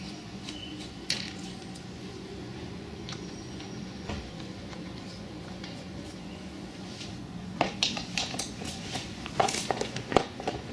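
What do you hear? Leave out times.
Small metal hardware clicking and tapping as nuts and washers are handled and fitted onto the bolts of a transom mounting plate.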